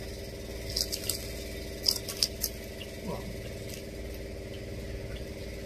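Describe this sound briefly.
Cutlery clinking and tapping on plates during a meal.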